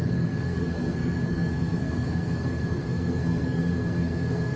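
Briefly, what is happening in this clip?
ATR 72's turboprop engines running at taxi power, heard from inside the passenger cabin: a steady drone with a thin high-pitched whine over it.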